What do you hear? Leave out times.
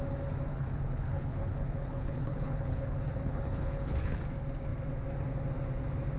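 MAZ-103.486 city bus heard from inside the cabin while driving at steady speed: a constant low engine and road rumble with a thin, steady high whine running over it.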